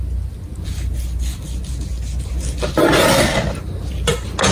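A long brisket slicing knife sawing through the crusty bark of a smoked brisket on a wooden cutting board, a short rasping stroke about three seconds in. A sharp knock follows near the end.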